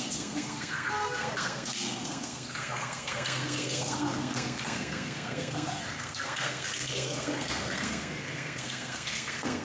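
Water splashing as hands repeatedly scoop it onto the face, rinsing off shaving lather after a razor pass. The splashes come irregularly over a steady wash of running water.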